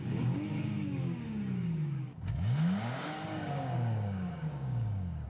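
BMW 3 Series engine revved twice in Park. Each time the pitch climbs and then slowly falls back. The second rev begins about halfway through and climbs more sharply.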